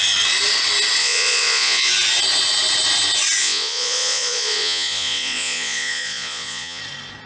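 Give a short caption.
A Kano angle grinder with a toothed wood-cutting blade, mounted in a homemade miter-saw jig, starts suddenly and runs with a high whine while cutting through a wooden board.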